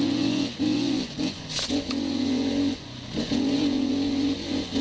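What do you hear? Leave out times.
Off-road dirt bike engine on the rider's own bike, revving up and down over and over with the throttle on a rough trail, with scattered knocks and clatter from the bike over rocks.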